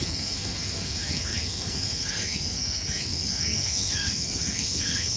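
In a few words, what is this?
insect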